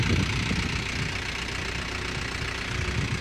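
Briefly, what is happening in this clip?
A vehicle engine idling steadily.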